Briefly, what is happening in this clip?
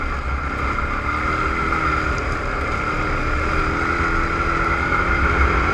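Suzuki ATV engine running steadily under way on a dirt trail, its pitch wandering up and down a little with the throttle, over a steady whine and a heavy low rumble.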